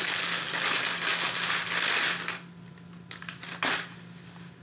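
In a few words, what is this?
plastic bag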